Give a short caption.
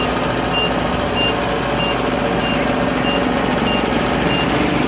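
Kubota DC-70 combine harvester's diesel engine running steadily while the machine is driven.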